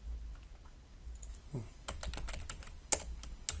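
Typing on a computer keyboard: a quick run of key clicks in the second half, two of them sharper and louder.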